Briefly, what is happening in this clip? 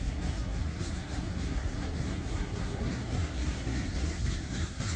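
Freight train of autorack cars rolling past.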